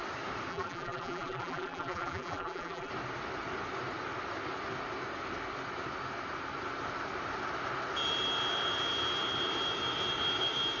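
Motorcycle cruising at speed on a highway: steady engine hum under wind and road noise rushing over the microphone. A steady high-pitched tone joins about seven and a half seconds in and lasts about three seconds.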